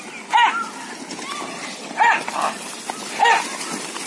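Three short, loud shouts of "Ah!", each rising and falling in pitch and coming about one to one and a half seconds apart: men calling to drive a yoked pair of bulls at a run.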